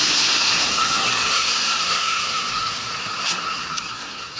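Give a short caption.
A PVC inflatable boat coasting with its 9.9 hp outboard throttled back.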